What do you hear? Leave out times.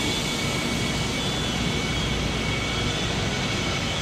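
CNC foam-cutting machine with a looped vertical band knife running: a steady high whine over a low hum, growing slightly louder.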